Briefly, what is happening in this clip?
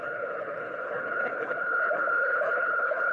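Shortwave HF transceiver receiving on upper sideband: static hiss with no voice.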